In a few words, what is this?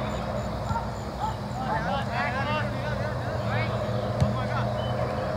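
voices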